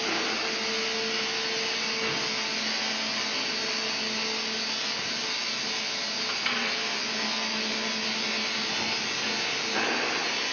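Steady workshop machinery noise from a tank welding line: a constant whirring hum over a broad hiss, with one sharp knock about six and a half seconds in.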